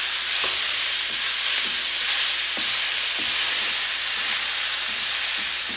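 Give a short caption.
Raw chicken pieces sizzling loudly in hot oil in a wok, the sizzle jumping up as they drop in, while a wooden spatula stirs and knocks against the pan.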